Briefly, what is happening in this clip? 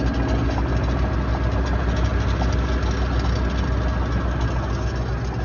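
New Holland TR89 combine harvester running with its threshing drives engaged: a steady drone of engine, belts and spinning shafts, run up for a pre-harvest check.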